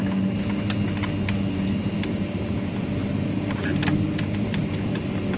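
Steady low background hum with scattered light clicks and rustles as a tow mirror's wiring harness is fed through the door and its plastic wrap is handled.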